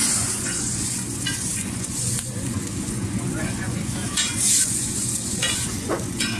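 Bun kebabs frying on a large flat iron griddle (tawa), sizzling steadily, with a metal spatula scraping and clinking against the griddle every second or two; the loudest clink comes about four seconds in.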